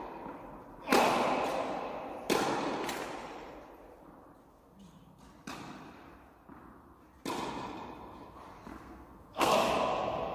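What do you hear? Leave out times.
Tennis balls struck by rackets.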